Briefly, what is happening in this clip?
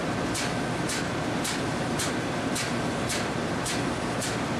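Steady engine-room machinery noise aboard a container ship.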